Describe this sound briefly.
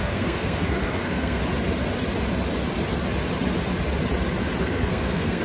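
Rushing mountain river tumbling over rocks and a small waterfall: a steady, loud rush of white water.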